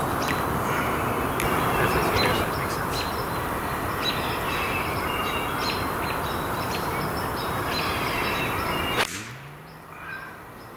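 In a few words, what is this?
golf club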